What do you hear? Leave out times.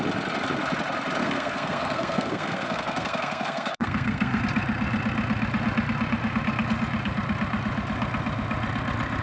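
Single-cylinder diesel engine of a two-wheel walking tractor running steadily under load as it drags a loaded trailer through mud.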